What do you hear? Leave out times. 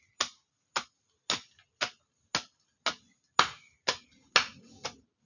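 Hoe blade chopping into packed earth.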